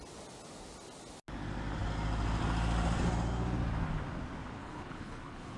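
Wind rushing on the microphone, then, after a cut, a motor vehicle passes close by: its engine drone swells over about a second and a half and fades away.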